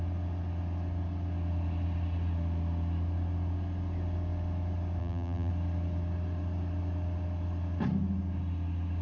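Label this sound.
skid steer loader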